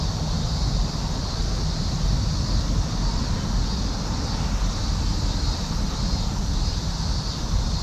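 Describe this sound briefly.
Steady outdoor background noise.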